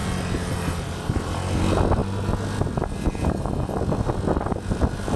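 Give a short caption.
Motorcycle engine running while riding, its note shifting up and down with the throttle, mixed with wind rushing over the microphone.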